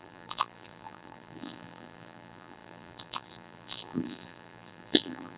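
A few faint, scattered clicks of a computer mouse.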